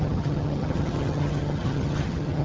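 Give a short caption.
A city bus heard from on board: the engine runs under road noise.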